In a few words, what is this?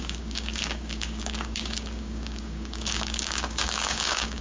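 cat toy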